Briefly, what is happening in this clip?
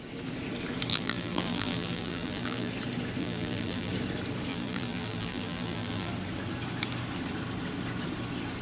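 Reef aquarium's circulating water: a steady trickling rush. A few sharp clicks come through it.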